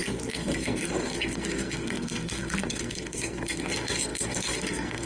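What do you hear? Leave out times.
A spoon scraping and clicking against the side of a bowl in quick, irregular strokes, stirring a thick, wet spice-and-egg-white paste.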